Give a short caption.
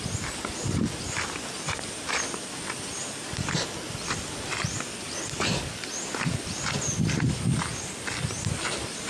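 Footsteps on a dry dirt path, with irregular crisp clicks and soft thuds, over a steady thin high-pitched tone.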